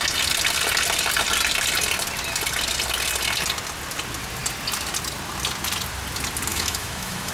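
Rainwater gushing from a roof gutter that has just started to flow, with rain falling around it. The gush eases a little about four seconds in.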